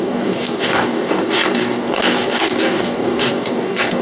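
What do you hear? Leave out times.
Paper and sticker handling.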